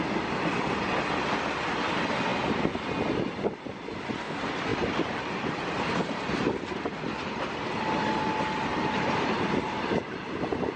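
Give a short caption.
Indian Railways freight rake of BCNA covered wagons rolling past at speed, a steady clickety-clack of wheels over rail joints with a continuous rumble.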